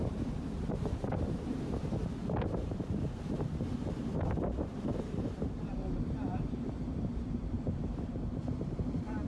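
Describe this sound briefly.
Wind buffeting the microphone on the open deck of a moving ferry, over the rush of its churning wake, with a steady low hum from the ship.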